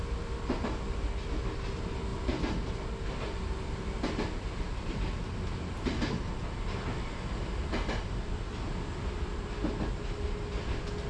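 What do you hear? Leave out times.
Fujikyuko Line electric train running along the track, heard from on board.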